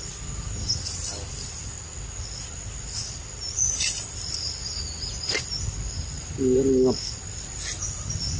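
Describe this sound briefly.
Forest ambience: a steady high insect drone over a low rumble.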